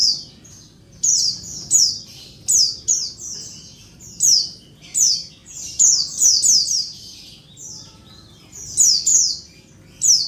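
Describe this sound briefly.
Female pleci (white-eye) calling noisily: rapid clusters of thin, high, downward-slurred notes.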